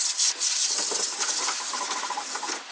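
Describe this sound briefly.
A cloth pad rubbed back and forth by hand over a mahogany tabletop, working in a freshly poured finish and wiping off the excess.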